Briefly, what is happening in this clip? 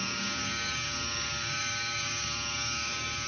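Nova electric trimmer buzzing steadily as it cuts beard and hair.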